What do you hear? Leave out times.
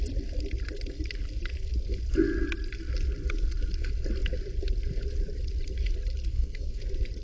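Water sloshing and gurgling over a steady low rumble.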